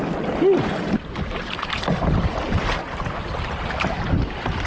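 Kayak paddle strokes dipping and splashing in choppy sea, with wind buffeting the microphone. There is a brief vocal sound less than a second in.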